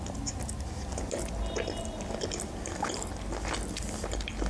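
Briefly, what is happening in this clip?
A person chewing a mouthful of sushi roll close to the microphone, with small irregular mouth clicks and smacks throughout.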